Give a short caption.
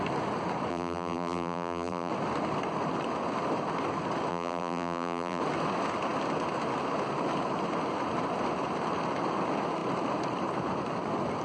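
Heavy rain falling steadily.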